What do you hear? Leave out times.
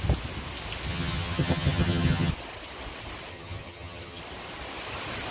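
Heavy rain pouring down, a steady hiss of rain on surfaces.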